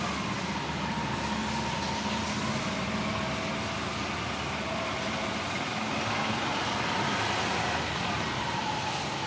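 Steady background rumble of distant road traffic, with faint wavering tones drifting up and down over it.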